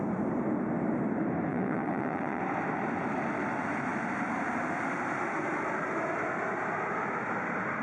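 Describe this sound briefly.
Boeing 747-8F jet engines at takeoff power on the runway, a loud, steady rush of noise.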